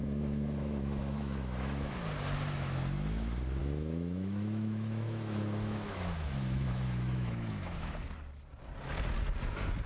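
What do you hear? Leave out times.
Off-road SUV engine revving up and dropping back again and again while driving through slushy meltwater.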